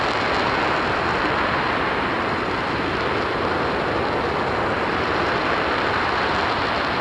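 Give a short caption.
RS-25 liquid-hydrogen/liquid-oxygen rocket engine firing at full thrust: a steady, dense rushing noise with no breaks, swelling gently now and then.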